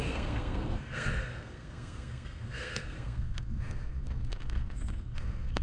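A cyclist's heavy breathing on an uphill climb over a low rumble of wind on the microphone. From about halfway, a run of light ticks, several a second: gum with stones stuck to the bicycle tyre catching on the mudguard.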